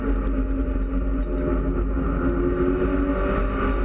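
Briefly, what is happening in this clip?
Mitsubishi Lancer Evolution X race car's turbocharged four-cylinder engine at racing speed, heard from inside the stripped cockpit over steady road and wind noise. The engine note climbs in pitch several times as it accelerates out of corners.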